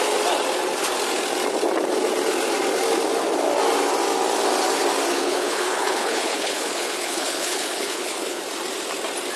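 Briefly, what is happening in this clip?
Street traffic.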